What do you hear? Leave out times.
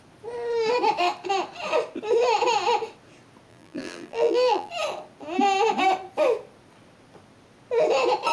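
A baby laughing hard, cracking up in four bursts of rapid, high-pitched belly laughter separated by short pauses.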